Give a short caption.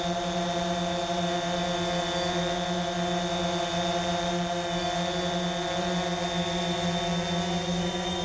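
DJI Phantom quadcopter's four brushless motors and propellers running in flight, heard at very close range from the GoPro mounted on the drone. It is a steady, multi-tone drone hum with a thin, high whine over it.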